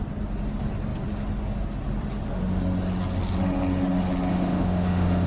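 Semi-truck cab noise at highway speed: a steady rumble of engine and road. About halfway through, a steady low engine drone comes up and holds.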